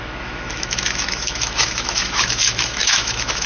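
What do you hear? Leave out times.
Trading cards and their packaging being handled: a couple of light clicks.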